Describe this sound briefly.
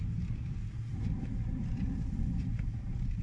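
Steady low rumble of a vehicle driving along a snow-covered road, heard from inside the cabin: engine and road noise.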